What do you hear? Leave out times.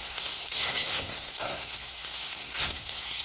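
Eggs frying in hot oil in a wok, sizzling steadily, while a metal slotted spatula scrapes and breaks them up against the pan.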